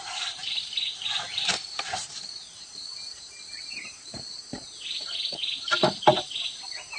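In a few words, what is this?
insects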